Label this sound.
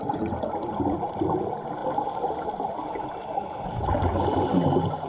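scuba bubbles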